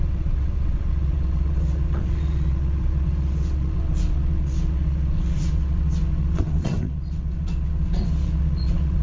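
Engine running steadily at idle, a low drone, with scattered light clicks and a knock about six and a half seconds in.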